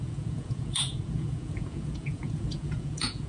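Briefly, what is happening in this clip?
Close-up mouth sounds of a person chewing king crab meat, with a few sharp smacks and clicks.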